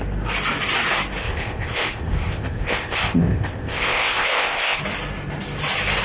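Hands typing on a laptop keyboard and touchpad: soft, irregular clusters of key taps with rustling.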